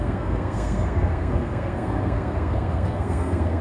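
Cabin noise inside an MTR M-train carriage running on the line: a steady low rumble with wheel and track noise.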